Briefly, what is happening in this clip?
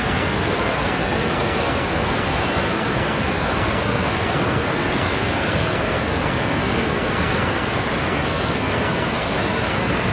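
Steady rushing roar of the Niagara River's class 6 whitewater rapids, unchanging throughout.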